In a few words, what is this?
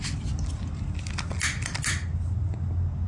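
clicks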